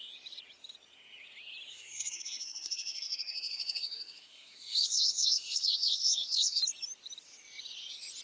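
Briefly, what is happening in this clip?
Male indigo bunting singing.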